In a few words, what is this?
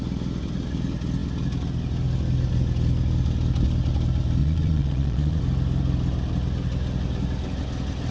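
car engine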